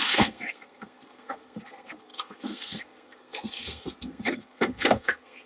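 Plastic wrapping rustling and a cardboard box being handled, as a bagged football helmet goes back into its box. A loud rustle comes at the start, then scattered light taps, scrapes and shorter rustles, the biggest of these about three and a half and four and a half seconds in.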